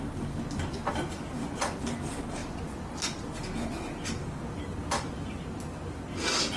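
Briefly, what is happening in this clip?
Knife and fork cutting steak on a plate: scattered light clicks of the cutlery against the plate.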